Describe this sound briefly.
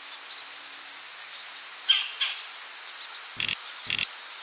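Steady, high-pitched chorus of insects.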